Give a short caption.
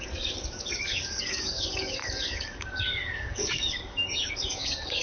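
Chorus of several wild songbirds calling at once: many short chirps and downward-slurred whistles, with a few high buzzy trills, over a low steady background rumble.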